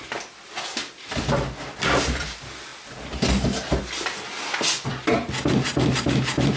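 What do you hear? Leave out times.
Metal hand plane scraping along the edge of a wooden frame.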